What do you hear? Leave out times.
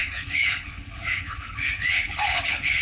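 Birds calling in short, irregular bursts throughout, over a steady low rumble.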